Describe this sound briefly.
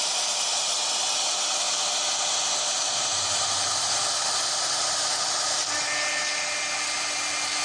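CNC router spindle spinning up.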